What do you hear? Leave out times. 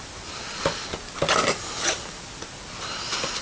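Handling of a cardboard lure box: a scattering of faint clicks and taps as it is turned over in the hands.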